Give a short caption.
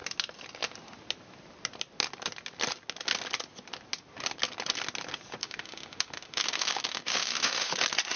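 Thin clear plastic bags around plastic model-kit runners crinkling in irregular bursts as the bagged runners are handled and turned over.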